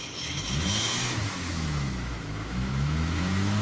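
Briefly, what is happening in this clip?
Turbocharged Honda B-series four-cylinder with a Precision 62 mm turbo running on a chassis dyno.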